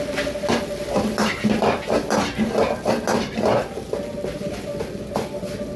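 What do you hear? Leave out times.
Metal ladle scraping and clanking against a wok as fried rice is stirred and tossed: an irregular run of sharp knocks and scrapes.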